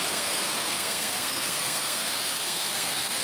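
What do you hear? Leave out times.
Mountain stream water cascading over smooth rock slabs and down a small fall: a steady, loud rush of white water.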